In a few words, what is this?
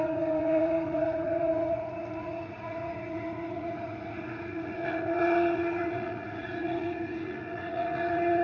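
train horn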